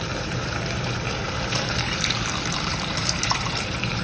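Water being poured into a pan of poppy-seed (posto) gravy, a steady hiss with a few faint clicks about two seconds in.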